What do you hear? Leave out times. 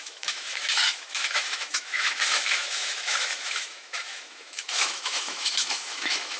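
Metal spoon clinking and scraping on a steel plate of rice during eating, in scattered short clicks and scrapes.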